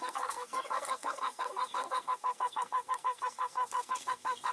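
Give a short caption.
Chickens clucking as they feed, with scattered sharp clicks of beaks pecking at food in a plastic tray.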